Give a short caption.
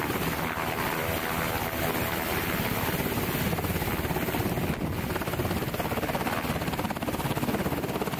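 US Navy H-60 Seahawk helicopter's rotor and twin turboshaft engines at takeoff power as it lifts off and flies away from the deck, loud and steady.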